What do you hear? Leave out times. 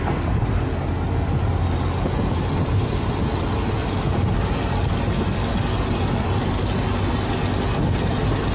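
Steady, loud rushing noise of a car on the move, its road and wind noise buffeting the phone's microphone.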